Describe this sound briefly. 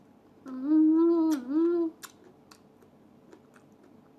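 Close-up mouth sounds of someone chewing soft ripe mango, with scattered small wet clicks and smacks.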